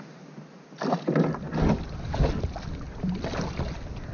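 A run of knocks and handling noises in a canoe, starting about half a second in after a quiet moment.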